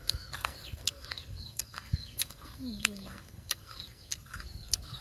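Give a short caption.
Chickens clucking in low falling calls, with many short high chirps that drop in pitch. Over them, sharp irregular clicks and crinkles from a cat eating food out of a plastic bag.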